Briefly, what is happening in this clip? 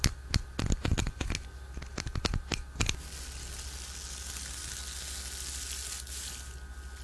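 Close-miked ASMR crackles.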